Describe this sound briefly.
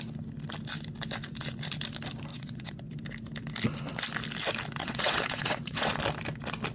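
A foil-wrapped hockey card pack being torn open by hand.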